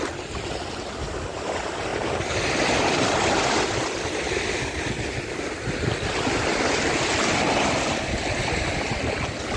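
Small sea waves washing onto a sandy shore, the surf noise swelling and easing every few seconds, with wind on the microphone.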